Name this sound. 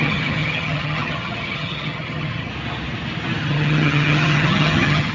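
spanner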